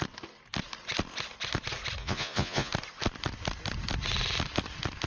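Airsoft rifles firing: a rapid, irregular string of sharp pops, several a second, with a brief hiss about four seconds in.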